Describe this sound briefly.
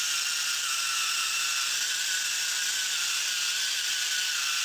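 Small battery-powered electric motor and gearbox of a homemade toy crawler tractor whirring steadily as it drives the tracks.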